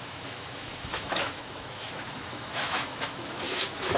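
A few short scuffs and light knocks about a second apart: footsteps on a concrete shop floor and engine parts being handled at the workbench.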